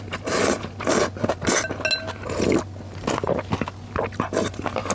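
A person slurping noodles of hot and sour noodle soup, several long drawn-in slurps in the first three seconds. Then mouth-close chewing with quick wet clicks.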